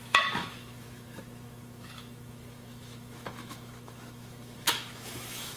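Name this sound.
impact driver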